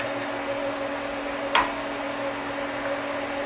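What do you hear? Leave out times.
Steady hum of a CNC milling machine standing by.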